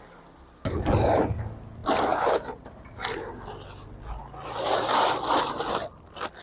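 Tent fabric and tarp rustling and crinkling in irregular bursts as the wet sheets are handled and draped over a rail to dry.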